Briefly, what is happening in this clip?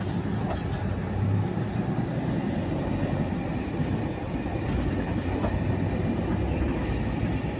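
Steady low rumble of engine and road noise inside the cabin of a moving car.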